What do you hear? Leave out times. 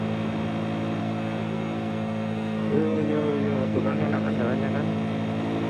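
Suzuki GSX-S150's single-cylinder four-stroke engine running steadily at cruising speed, heard from the rider's seat with wind noise on the microphone.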